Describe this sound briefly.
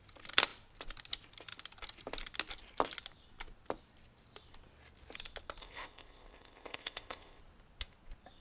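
Irregular metallic clicks and clinks of a hand wrench and loose steel hardware on an aftermarket upper control arm as its cross-shaft bolts are aligned and tightened.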